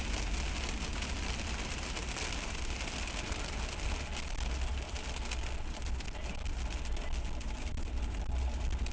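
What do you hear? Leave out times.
Heavy rain beating down steadily on a vehicle, with a constant low rumble underneath.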